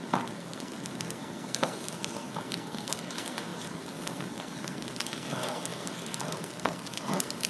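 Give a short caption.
Egg omelet faintly sizzling in a nonstick frying pan over low heat, with occasional short knocks and scrapes of a silicone spatula against the pan.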